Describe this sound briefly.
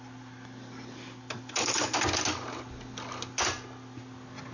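Cassette deck mechanism of a Panasonic RX-DT680 boombox running with a steady low hum, while fingers work its supply reel hub. The hub sticks and won't turn because it is not pushed fully onto its spindle.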